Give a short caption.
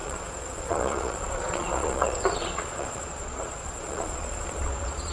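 Insects droning on one steady high pitch, with irregular soft crackles and taps among the foliage.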